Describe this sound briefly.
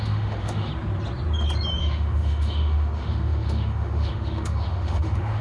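Small birds chirping over a steady low rumble.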